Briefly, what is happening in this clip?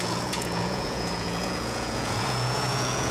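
Off-road 4x4 race vehicle's engine revving hard in repeated up-and-down bursts.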